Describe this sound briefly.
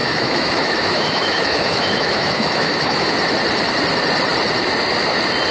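Steady outdoor ambience of crickets chirping in a fast, even pulse over a constant rush of flowing creek water.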